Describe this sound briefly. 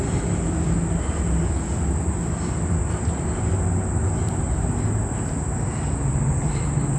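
A steady, high-pitched drone of insects calling without a break, with a low rumble underneath.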